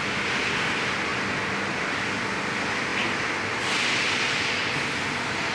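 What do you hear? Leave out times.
Steady machinery din on a tyre factory floor lined with running presses.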